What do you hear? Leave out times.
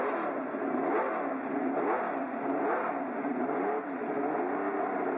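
Ferrari 312 T4's flat-12 Formula 1 engine being warmed up from the cockpit.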